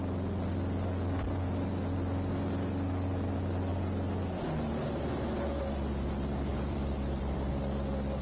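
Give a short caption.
Light aircraft's piston engine and propeller heard from inside the cockpit, running steadily.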